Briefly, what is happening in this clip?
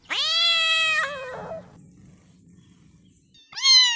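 Domestic cat meowing over and over, each meow falling in pitch. Several long, drawn-out meows come first.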